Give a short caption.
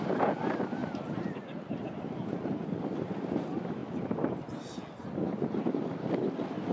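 Wind buffeting the camera microphone, a rushing noise that rises and falls in gusts.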